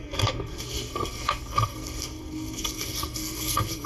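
Empty toiletry containers being handled on a table: a handful of sharp clicks and knocks, the loudest about one and a half seconds in.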